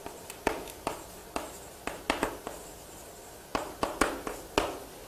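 Handwriting: a run of irregular sharp taps and short strokes as letters or a figure are written, pausing briefly about halfway through.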